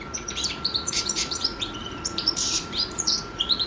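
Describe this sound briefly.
Six-month-old European goldfinch singing: a long, fast run of twittering, tinkling notes.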